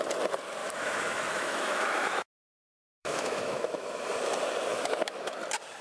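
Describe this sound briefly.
Skateboard wheels rolling over rough concrete, with sharp clacks of the board as tricks are popped and landed.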